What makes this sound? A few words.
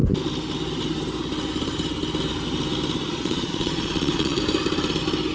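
boat engine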